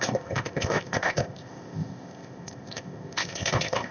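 Typing on a computer keyboard: a quick run of keystrokes, a pause of about a second with only a couple of taps, then another run near the end.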